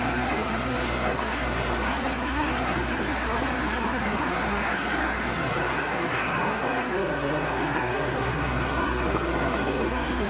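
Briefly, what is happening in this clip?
Kubota MX5400 tractor's four-cylinder diesel engine running steadily as it pulls a Land Pride land plane, grading loose dirt.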